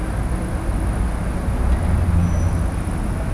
one minute for this corner: Ulica heroja Šlandra 10
Maribor, Slovenia, 22 August 2012, 22:52